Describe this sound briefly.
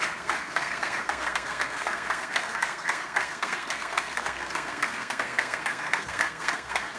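A roomful of people applauding, many hands clapping steadily without a break.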